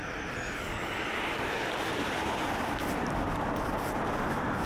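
A car on the road approaching and passing, its engine and tyre noise a steady rush that grows gradually louder.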